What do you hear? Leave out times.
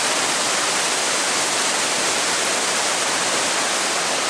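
Steady, even hiss, strongest in the high range, with no rhythm or pitch.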